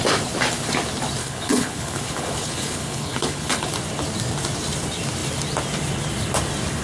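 Panasonic Quintrix CRT television burning after its heating-element discharge: a steady low fire noise with scattered sharp crackles and pops at irregular intervals, the loudest about one and a half seconds in.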